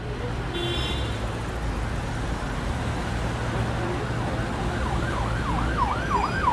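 City street traffic with a steady low rumble. An emergency-vehicle siren starts about five seconds in, yelping up and down quickly, about three sweeps a second.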